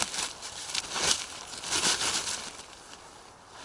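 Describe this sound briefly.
Plastic tarp crinkling and snow crunching as a dead branch is laid along the tarp's edge and pressed down into the snow.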